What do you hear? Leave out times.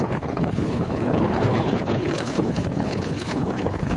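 Wind rushing over the microphone of a vehicle riding along a rough gravel road, with the vehicle's running and tyre noise underneath as one steady rumble.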